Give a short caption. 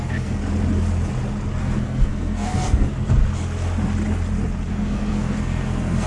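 Suzuki 140 outboard motor running steadily with the boat under way, over the wash of sea water along the hull and wind on the microphone.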